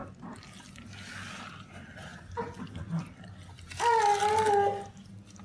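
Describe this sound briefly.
Wooden spoon stirring a wet, sandy mix of sugar, glucose syrup and water in a stainless steel saucepan.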